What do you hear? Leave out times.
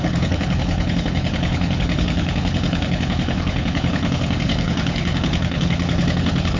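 John Deere 720's two-cylinder engine pulling a weight-transfer sled under load, its exhaust beating steadily and growing louder as the tractor comes closer.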